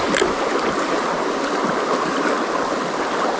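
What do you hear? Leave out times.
Fast river water flowing, a steady rush.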